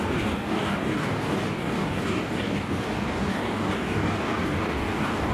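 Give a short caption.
Freight wagons loaded with steel coils rolling past at speed.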